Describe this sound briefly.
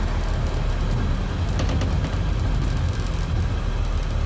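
Scania E400 double-decker bus under way, heard from inside on the upper deck.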